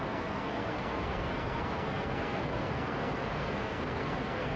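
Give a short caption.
Steady rush of ocean surf, even and unbroken.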